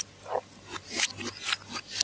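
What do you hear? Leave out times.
Close-up eating sounds: fingers working through fried rice on a plate, and chewing and lip smacking, a faint irregular run of soft clicks and crackles.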